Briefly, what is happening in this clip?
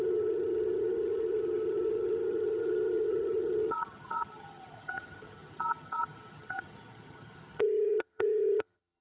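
Telephone line sounds: a click.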